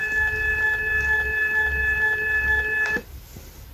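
Covetrus TRI-IPV21 infusion pump giving a steady high tone for about three seconds while its manual purge button is held down, with a click of the button at the start and another as it stops.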